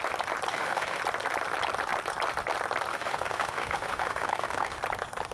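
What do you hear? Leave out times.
Crowd applauding.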